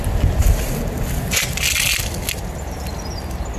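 Footsteps on dry grass and dirt, with two sharp crackles a little before halfway, then quieter from about two-thirds through.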